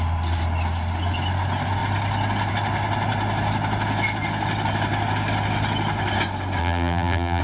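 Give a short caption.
Komatsu D63E bulldozer's diesel engine running steadily under work.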